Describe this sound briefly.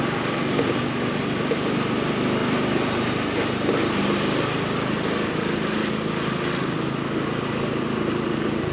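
Motorcycle engine running while riding along, its pitch rising and falling with the throttle over a continuous haze of road noise.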